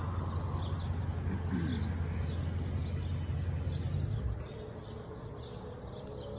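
A car engine idling with a low, steady rumble that drops away about four and a half seconds in, while faint, repeated chirping runs on in the background.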